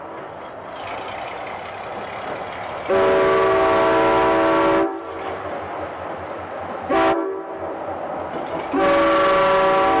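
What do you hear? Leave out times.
GE 50-ton diesel switcher's air horn sounding the grade-crossing signal: two long blasts, one short and one long, with the locomotive's diesel engine running between the blasts.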